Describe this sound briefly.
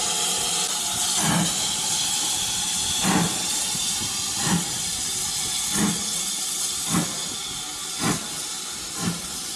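Steam locomotive pulling away.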